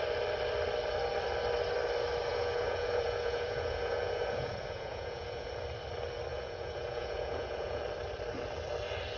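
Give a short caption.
Sony ICF-C492 clock radio's FM receiver hissing with static through its small speaker as the dial is tuned down the band between stations.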